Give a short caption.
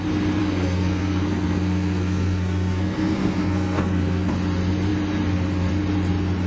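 Komatsu PC200-8 hydraulic excavator's diesel engine running steadily at close range.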